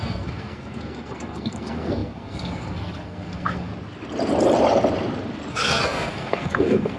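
Sea water sloshing and gurgling, swelling and falling irregularly, with a few light knocks.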